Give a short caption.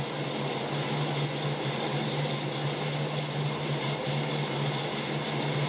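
Metal lathe running, its chuck spinning while a boring bar cuts inside the bore of a steel nut to recut a damaged thread. It gives a steady low hum under the cutting noise.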